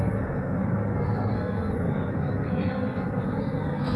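Steady hubbub of a large crowd, many voices blending into an even murmur.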